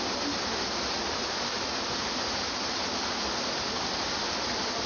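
A steady, even rushing noise with no separate knocks or calls.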